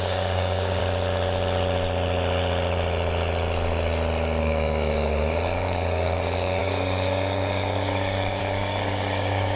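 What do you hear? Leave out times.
Case IH Puma tractor's six-cylinder diesel engine running hard under heavy load as it pulls a weight-transfer sled, its note dipping and shifting a few times as the load builds.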